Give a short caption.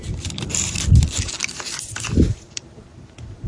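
Snap-off utility knife blade shaving and cutting a wine cork: irregular scraping and crackling as the blade cuts through the cork, with scattered small clicks and knocks.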